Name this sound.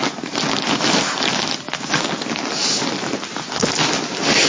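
bedding rustling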